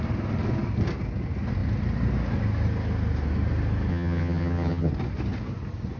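CNG auto-rickshaw engine running steadily, heard from inside the passenger cabin, with road noise and a couple of brief knocks from the bumpy road.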